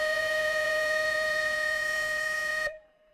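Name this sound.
steam whistle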